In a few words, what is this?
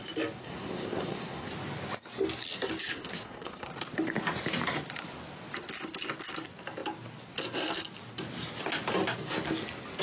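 tools, water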